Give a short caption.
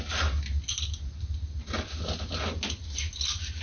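Pounce wheel rolling along a paper sign pattern laid over cardboard, its pins perforating the paper in a run of short, scratchy strokes, one after another, over a low steady hum.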